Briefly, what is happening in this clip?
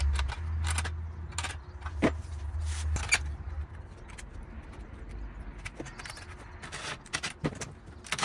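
Small metal clinks and light scrapes of bolts, nuts and a hand wrench as Z mounting brackets are fastened to a solar panel's aluminium frame.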